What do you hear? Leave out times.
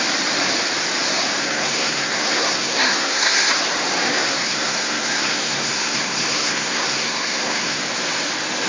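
High-pressure water jet from a self-service car-wash lance hissing steadily as it sprays against the side of a bus, rinsing off foam.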